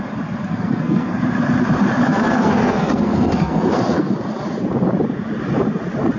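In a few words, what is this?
truck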